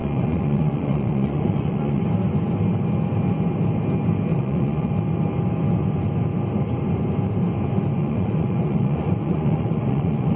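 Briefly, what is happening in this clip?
Cabin noise of an Embraer 190 airliner climbing after takeoff: the steady drone of its GE CF34-10E turbofan engines and the rush of air past the fuselage, with a faint steady high whine on top.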